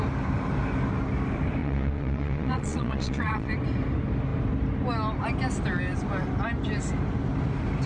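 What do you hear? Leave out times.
Steady road and engine rumble inside a van driving on a wet, slushy highway. Short, high, wavering voice-like sounds come and go over it throughout.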